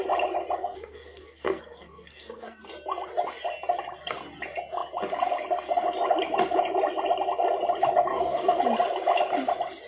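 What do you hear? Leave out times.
Magic Mixies toy cauldron bubbling and gurgling while a wand stirs inside it. The bubbling comes in stretches.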